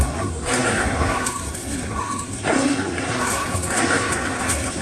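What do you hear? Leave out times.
Shower head spraying water into a fibreglass tub as air is purged from freshly refilled water lines.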